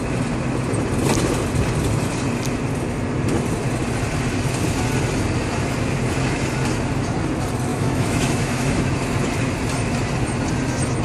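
Otokar Sultan midibus's diesel engine running under way, with a steady low drone and road noise heard from inside the cabin.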